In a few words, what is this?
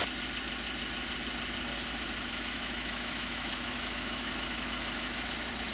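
vehicle engine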